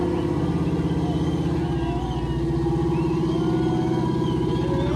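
Off-road vehicle engines running steadily under load, a low pulsing engine note, as one rig tows another up a steep rock climb on a rope. Faint crowd voices underneath.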